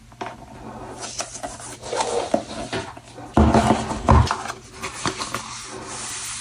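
Apple Watch Series 10 paperboard packaging being handled: card boxes sliding and rubbing against the folded paper wrap, with two louder knocks about three and a half seconds in as the watch box is set down on the table.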